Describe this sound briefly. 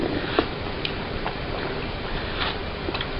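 Domestic cat biting and chewing a slice of watermelon.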